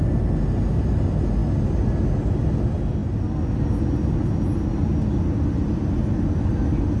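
Steady low rumble of airflow and CFM56 engines inside the cabin of an Airbus A319 airliner in flight.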